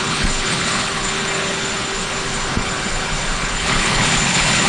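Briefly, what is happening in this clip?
Marine One, a Sikorsky VH-3D Sea King helicopter, idling on the ground with its rotors still.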